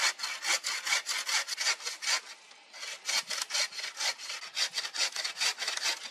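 Hand saw cutting through a dead wooden pole, rasping push-and-pull strokes at about five a second, in two runs with a short pause about two seconds in.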